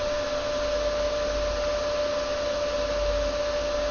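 Steady background hum and hiss with one constant mid-pitched tone, the recording's own noise floor with no other sound.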